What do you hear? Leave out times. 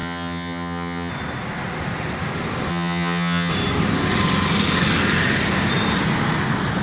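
Street traffic: a steady wash of passing motorcycles, scooters and cars that swells and fades as vehicles go by.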